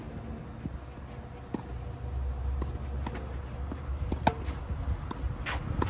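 Tennis rally: a series of sharp pops of rackets hitting the ball and the ball bouncing on the court, the loudest about four seconds in, over a low rumble of wind on the microphone.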